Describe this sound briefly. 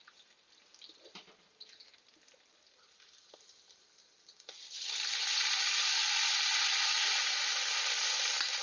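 Chopped shallots and chillies sizzling and crackling in hot oil in a steel wok, stirred with a metal ladle that scrapes and taps the wok.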